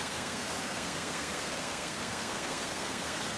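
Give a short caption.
Trümmelbach Falls, a waterfall plunging through a rock cave, making a loud, steady rush of falling water.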